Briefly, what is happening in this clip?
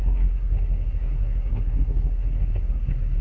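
Jeep driving slowly along a rough dirt off-road trail.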